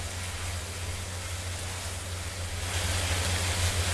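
Chopped carrots, green beans and tomato sizzling in a nonstick pan as a wooden spoon stirs them, cooking down in a little water into a thick gravy. A steady hiss that grows a little louder about two and a half seconds in, over a steady low hum.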